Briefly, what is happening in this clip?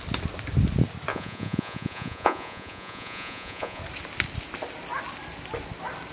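Skewered whole quail sizzling over glowing wood charcoal, with a steady hiss and scattered sharp pops and crackles.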